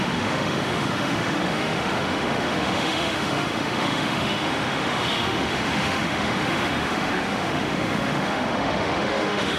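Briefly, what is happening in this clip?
Busy city-street traffic: motorcycle and car engines running in a steady din.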